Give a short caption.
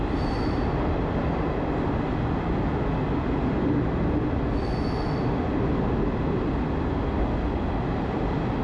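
Passenger train running through a rail tunnel: a loud, steady rumble of wheels and carriages.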